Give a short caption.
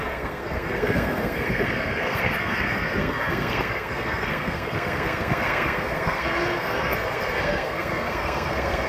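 Twin jet engines of an Airbus A320-family airliner running at taxi power, a steady jet roar and whine, with wind buffeting the microphone underneath.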